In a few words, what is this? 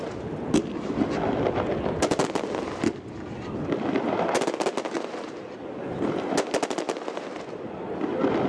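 fireworks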